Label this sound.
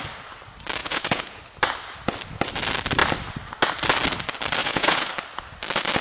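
fireworks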